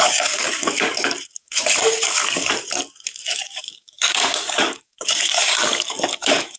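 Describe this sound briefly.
A metal spoon stirring potato and carrot pieces through wet masala in a pressure cooker pot, with irregular scraping and sloshing strokes and the masala sizzling.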